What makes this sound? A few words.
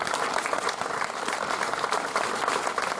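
applause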